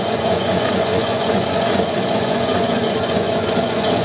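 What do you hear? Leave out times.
Benchtop milling machine running a face mill across the face of a cast-iron valve chest casting: a steady machining whirr with a held whine.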